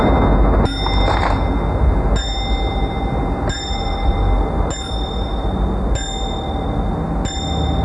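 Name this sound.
clock bell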